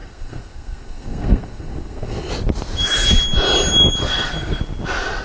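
A man breathing hard and blowing out forcefully as he comes out of a prone arch hold and pushes up off the mat, with a few dull thumps of his body and hands on the mat. A steady high-pitched tone sounds for about two seconds midway.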